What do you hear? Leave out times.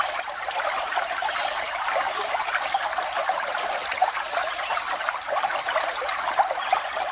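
Small mountain stream burbling steadily, a continuous trickling rush of water with no low rumble.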